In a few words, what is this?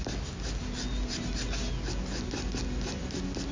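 pencil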